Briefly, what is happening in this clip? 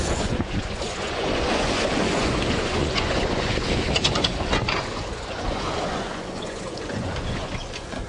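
Wind buffeting the microphone over water washing and slapping against a small boat's hull, with a few light knocks and clicks scattered through.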